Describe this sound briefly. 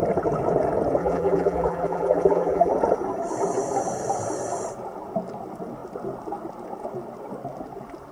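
Scuba diver breathing underwater through a regulator.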